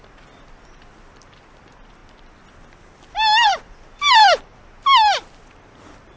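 Giant panda calling: three short high-pitched calls in quick succession, starting a little over three seconds in. The first rises and falls, and the other two drop in pitch.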